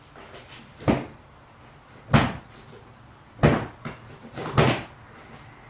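Four knocks about a second apart, the middle two the loudest, from household objects being handled.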